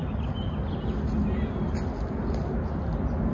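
Woodland outdoor ambience: a steady low rumble with a few faint, brief bird chirps.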